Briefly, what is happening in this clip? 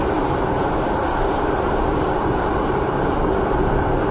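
MTR M-train electric multiple unit running through a tunnel: a steady rumble of wheels on rail.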